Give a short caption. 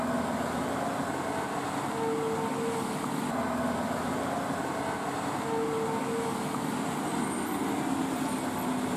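Loaded Tata tipper lorry's diesel engine running under load as it rounds a hill bend and passes close by.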